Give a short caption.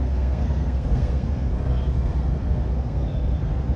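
Volvo B7TL double-decker bus's six-cylinder Volvo D7C diesel engine running under way.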